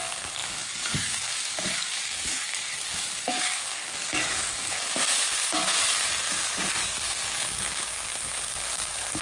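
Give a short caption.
Flat spatula stirring sweet potato pieces and grated coconut in an iron kadai over a low sizzle, with irregular scrapes and knocks against the pan.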